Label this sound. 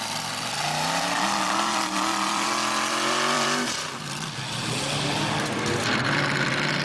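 truck engine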